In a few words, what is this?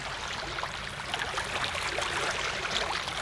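water waves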